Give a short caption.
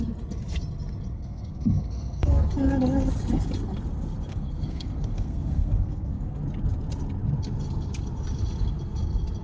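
Steady low road and engine rumble inside a moving car's cabin.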